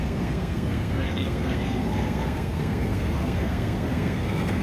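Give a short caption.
Long metro escalator running with a steady low rumble from its machinery, heard from the moving steps.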